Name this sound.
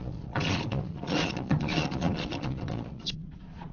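socket wrench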